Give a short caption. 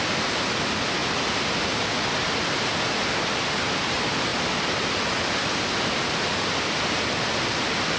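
Fukuroda Falls, a wide tiered waterfall about 120 m high, pouring steadily: an even, unbroken rush of falling water at a constant level.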